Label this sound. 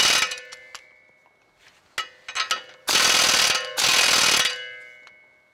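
air ratchet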